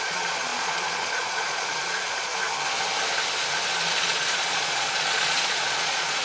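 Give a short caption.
Bench drill press running steadily, its motor giving a constant whine over a hiss, with a wheel spinning in the chuck for polishing a brass motif.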